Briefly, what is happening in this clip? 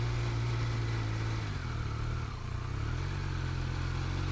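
Triumph Speed Triple 1200 RS's 1160 cc inline-three engine, heard from the rider's seat while riding at low speed.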